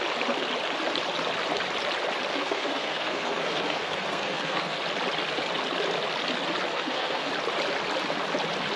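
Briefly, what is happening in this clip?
Steady rush of running water, with no distinct events.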